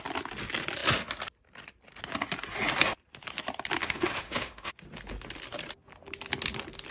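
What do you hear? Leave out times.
Plastic snack wrappers and bags crinkling as packaged snacks are handled and set into a rolling cart.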